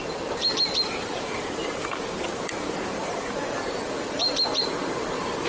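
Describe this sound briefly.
A small bird chirping over a faint outdoor hush: two quick groups of three high chirps.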